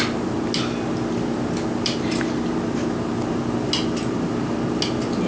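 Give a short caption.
Kitchen scissors snipping chicken breast into pieces over a stainless steel pot.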